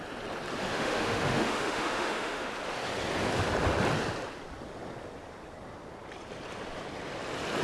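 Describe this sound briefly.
Small surf breaking on the beach at the water's edge.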